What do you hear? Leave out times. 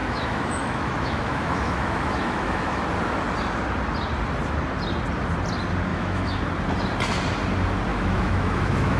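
City street ambience.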